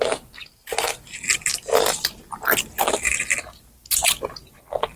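A person chewing and crunching bites of a juicy chamoy-coated pickle, with a run of irregular wet crunches.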